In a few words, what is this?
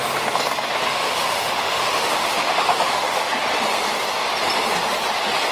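freight train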